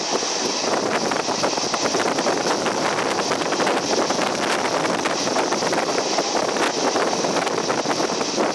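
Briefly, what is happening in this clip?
Wind buffeting the microphone at the open door of a moving passenger train coach, over the coach's steady running noise on the rails.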